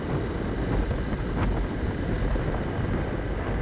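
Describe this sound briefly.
Honda CRF250L's single-cylinder four-stroke engine running at road speed under steady wind rush on the microphone, the bike slowing gradually.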